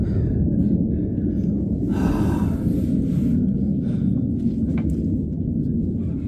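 Low, steady rumble of wind buffeting the microphone, with a brief faint sound about two seconds in and a single click near the end.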